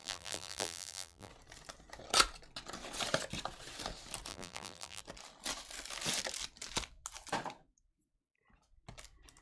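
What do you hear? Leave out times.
Cardboard of a Bowman's Best baseball card hobby box being torn and pulled apart by hand, in stretches of tearing and rustling with short pauses between them, and a couple of sharp snaps. Wrapped card packs crinkle as they are handled.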